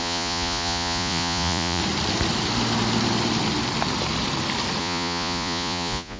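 Water rushing and splashing steadily as it pours from the water-powered gristmill's outlets into the race below. The rush drops away suddenly near the end.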